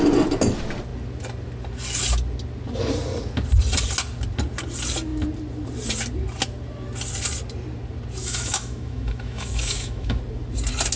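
An adjustable wrench and hands working a plastic sink drain trap: a run of short scrapes and rubs, roughly one a second, with sharp clicks here and there.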